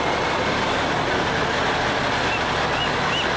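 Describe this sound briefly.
Steady noise of heavy vehicle engines running.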